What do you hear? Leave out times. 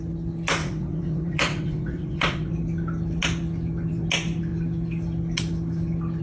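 Mantis shrimp striking a crab with its clubs.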